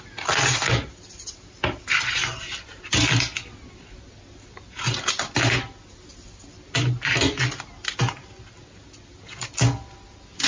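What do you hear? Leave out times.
Irregular clicks and knocks of kitchen handling around a glass-ceramic hob, from wooden tongs, a wire roasting rack and the cooker's control knobs.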